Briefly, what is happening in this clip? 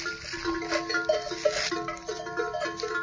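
Bells on grazing cattle clanking at a few different pitches as the animals move and feed, each clank ringing briefly.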